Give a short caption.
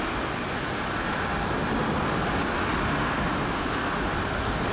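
Steady outdoor background noise, a traffic-like roar.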